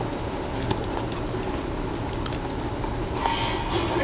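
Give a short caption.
Saint Bernard puppy biting and chewing a slice of pizza held in a hand: irregular small clicks and smacks of its mouth over a steady low hum.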